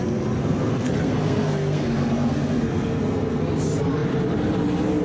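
LS1 V8 sprint car engines racing, several at once, their engine notes rising and falling as they lap. One car passes close about when the sound begins.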